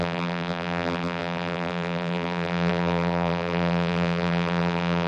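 Pacific Tek PV-100 trailer-mounted vacuum excavator running at a steady drone, with a rushing hiss of air and water drawn in through the duck-bill pick-up wand as it sucks water off wet pavement.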